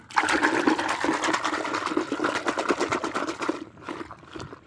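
A hand swishing and churning water in a plastic bucket, whipping detergent powder into foam: a dense, rapid sloshing that starts just after the beginning and dies down after about three and a half seconds.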